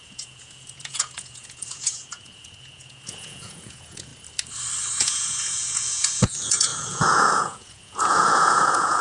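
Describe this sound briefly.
Gas camping lantern with a mantle on a blue screw-on cartridge being lit.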